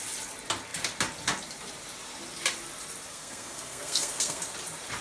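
Handheld shower head spraying water onto a tray of soaking seeds. Several light knocks of plastic seed trays are heard while they are handled.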